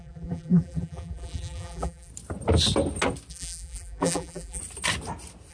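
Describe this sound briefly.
A removed Honda Civic front seat being lifted and handled.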